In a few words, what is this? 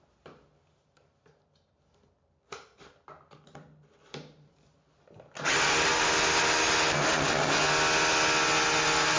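hammer drill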